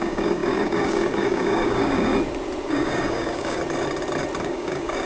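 A steady low hum that drops back about two and a half seconds in, with faint light clicks and scrapes as the threaded tuning rod on a duplexer cavity is turned by hand.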